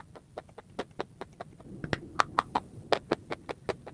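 Close-miked crunching as a dry, chalky white lump is chewed: a quick run of sharp crunches, about three or four a second, loudest around the middle.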